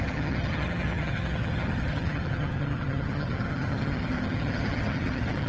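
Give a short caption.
Freight diesel locomotives running as they pull past, a steady low engine rumble that holds even throughout.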